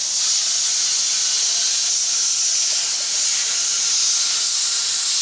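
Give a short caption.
An air plasma cutter (HANDTEK Cut-40) set at about 15 amps, cutting through the thin steel casing of a car muffler. It gives a loud, steady hiss from the plasma arc and its compressed air.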